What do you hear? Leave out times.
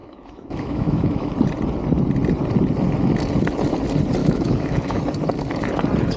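Mountain bike rolling down a dirt and gravel track.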